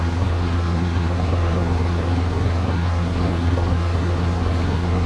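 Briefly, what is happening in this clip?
Piston engine and propeller of a single-engine light aircraft droning steadily in flight, heard inside the cockpit.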